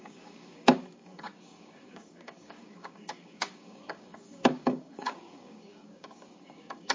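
Irregular sharp clicks and taps of a hand screwdriver working the screws in a metal table bracket, the loudest about half a second in and another cluster about four and a half seconds in.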